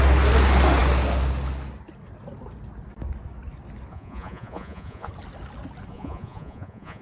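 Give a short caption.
Seashore sound: small waves washing onto a pebble beach with wind rumbling on the microphone.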